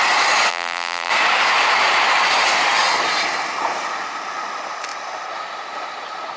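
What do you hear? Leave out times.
A train passing close by at speed, the rumble and rush of its wheels on the rails.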